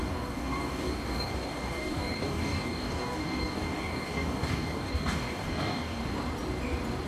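Hiroshima Electric Railway 5100-series Green Mover Max low-floor tram pulling away from the platform, its running gear rumbling with a steady high whine over it. Two sharp clicks about four and a half seconds in.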